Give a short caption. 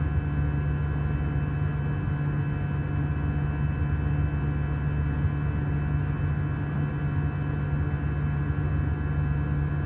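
Cabin noise of an Airbus A320 in flight, heard from a window seat beside the wing: the IAE V2500 turbofan and airflow make a steady drone with a strong low hum and several steady high tones.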